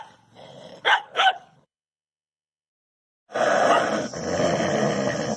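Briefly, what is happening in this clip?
Dogs barking at their own reflections in a mirror, taking them for another dog.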